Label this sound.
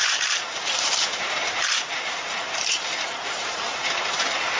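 robot servos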